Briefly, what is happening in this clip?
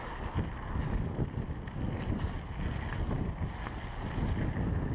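Mountain bike ridden fast along a dirt trail.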